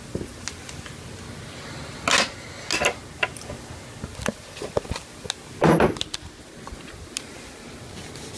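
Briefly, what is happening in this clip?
Scattered, irregular clicks, taps and short scrapes of metal forceps and a scalpel working a boxwood leaf on a paper towel.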